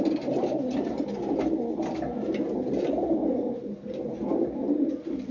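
A flock of domestic pigeons cooing in an enclosed loft, many low coos overlapping continuously, easing off briefly near the end.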